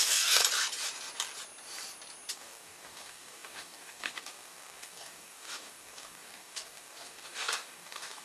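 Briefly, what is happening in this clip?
Handling noise from a small plastic motor kit and its battery holder: scattered light clicks and rubbing.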